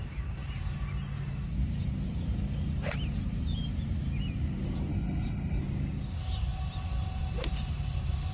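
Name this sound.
golf shot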